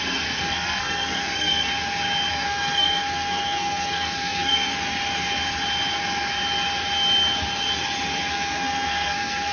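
Xiaomi portable handheld vacuum cleaner running steadily at its normal, lowest suction speed: an even rush of air with a steady high whine from the motor.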